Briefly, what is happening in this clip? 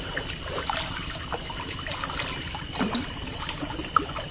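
Water trickling and lapping around a small boat, with scattered light knocks and drips.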